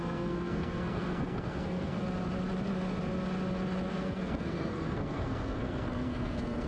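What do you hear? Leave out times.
Onboard sound of a Club100 racing kart's two-stroke engine at race pace. The engine note climbs slowly along the straights and drops sharply into the corners, two big drops with a smaller dip later on.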